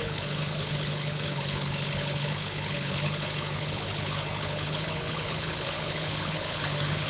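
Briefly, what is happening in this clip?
PiggyBack truck-mounted forklift's engine running steadily as it is driven, its note shifting a few times with the throttle, with a few sharp clicks along the way.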